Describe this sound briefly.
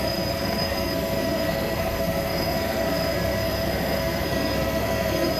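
Helicopter heard from inside the cabin: a steady engine drone with several constant high whining tones.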